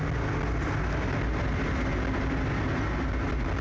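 Large mining haul truck's diesel engine running steadily with a constant low rumble, heard from inside the cab as the truck drives downhill on a dirt haul road.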